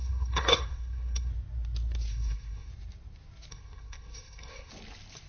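Metal tool and carburetor parts being handled during disassembly of a PWK carburetor: one sharp metallic clink about half a second in, then light scattered clicks and taps, over a low rumble that stops near the middle.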